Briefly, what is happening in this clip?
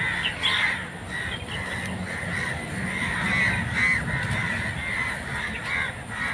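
Several crows cawing again and again in irregular short calls, one of them caught in a bird net.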